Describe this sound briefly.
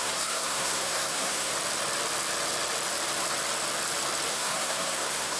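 Iseki rice combine harvester running steadily while it cuts rice, a continuous engine and machinery noise with a constant low hum.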